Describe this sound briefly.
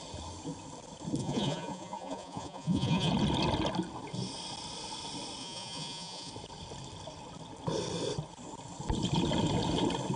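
Scuba diver breathing underwater through a regulator: hissing inhales alternating with louder, bubbling exhales, about five slow breaths.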